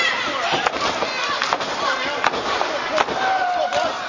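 Sharp slaps of hand strikes landing on a wrestler's body in the ring corner, about five cracks at irregular spacing, over shouting from the crowd.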